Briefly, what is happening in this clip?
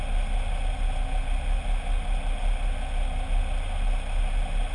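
A Jeep Wrangler LJ Rubicon driving, heard from under its front axle.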